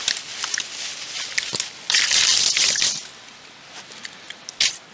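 Yellow padded paper mailer and bubble wrap crinkling and rustling as they are handled, with scattered sharp crackles. The loudest rustling comes about two seconds in, followed by a quieter stretch and one more crackle near the end.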